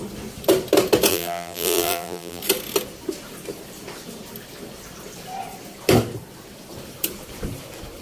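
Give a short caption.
Irregular knocks and clunks of handling around a washing machine.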